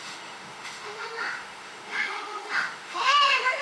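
Baby macaques squealing: a run of short, high-pitched calls that grow louder, with the longest and loudest near the end.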